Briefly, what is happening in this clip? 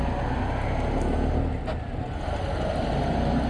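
1929 Ford Model A pickup's four-cylinder engine and drivetrain pulling the truck along, with a rising whine several times as it picks up speed and scattered knocks and rattles. Heard from inside the noisy, drafty cab with wind noise over the microphone.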